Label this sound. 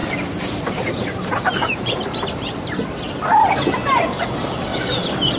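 bird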